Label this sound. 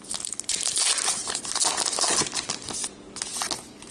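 card pack wrapper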